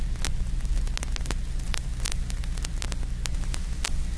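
Vinyl LP playing a quiet stretch of groove: irregular clicks and pops of surface noise, two or three a second, over a steady low hum from the turntable and phono preamp.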